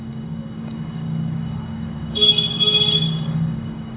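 Traffic noise: a vehicle rumbling past, with a brief high-pitched horn toot about two and a half seconds in, over a steady low hum.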